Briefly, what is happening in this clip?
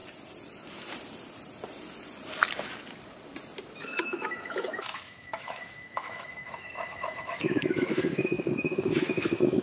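Steady, shrill one-tone chorus of forest insects, with scattered light clicks and knocks.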